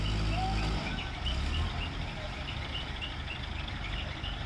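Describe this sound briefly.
ACE 12XW pick-and-carry crane's diesel engine running hard under load.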